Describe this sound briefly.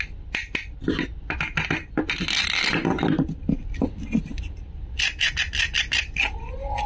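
Hard plastic toy play-food pieces and a wooden toy knife clicking, tapping and scraping as they are handled over a wooden toy cutting board. The sound comes in irregular bursts of sharp clicks and rubbing, with a few denser runs of rapid clicks.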